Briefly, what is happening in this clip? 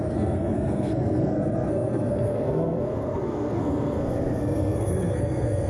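Kingtech K80 G2 model jet turbine running steadily with its smoke system on, a constant rush with a thin high whine above it.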